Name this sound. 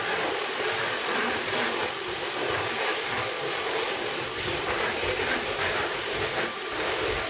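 vacuum cleaner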